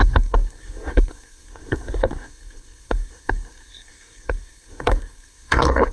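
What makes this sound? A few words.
water splashing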